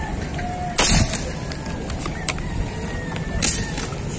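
Fishing airgun firing a spear with one sharp, loud shot about a second in. A shorter, quieter sharp crack follows near the end.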